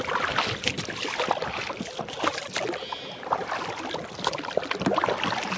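Oars of an inflatable dinghy being rowed, with water splashing and trickling off the blades and lapping at the hull, and frequent small sharp splashes and knocks.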